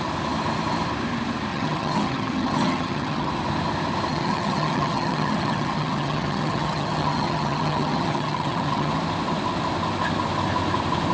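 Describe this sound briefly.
Diesel engines of Hino container trucks running.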